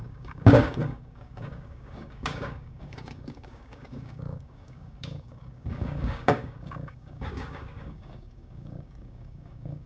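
A mother cat purring close to the microphone, a steady low rumble, while she licks and grooms her nursing kittens. A few sharp bumps and rustles break through, the loudest about half a second in.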